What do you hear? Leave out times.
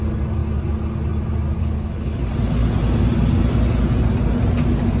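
Scania OmniCity single-deck bus's diesel engine running, heard from inside the passenger saloon.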